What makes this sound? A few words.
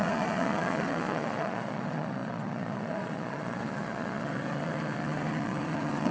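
tractor engine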